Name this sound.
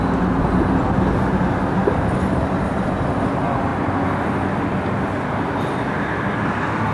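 diesel locomotive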